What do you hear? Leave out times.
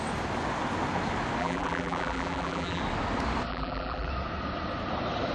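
Low-floor electric trams running along a street tramway with road traffic passing, a steady noisy rumble.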